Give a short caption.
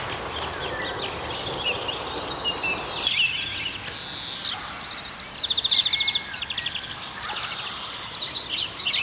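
Small birds singing and chirping.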